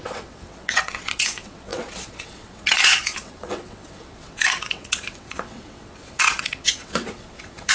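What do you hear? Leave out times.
18650 lithium-ion cells being pressed one after another into a plastic power bank battery holder.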